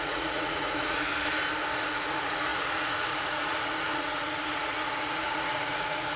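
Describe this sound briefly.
McDonnell Douglas MD-11F freighter's three turbofan engines running at low power as the jet taxis past close by: a steady jet whine made of several held tones over a rushing hiss.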